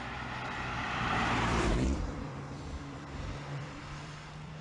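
A car passes by close on the road, its engine and tyre noise swelling to a peak about two seconds in and then fading away.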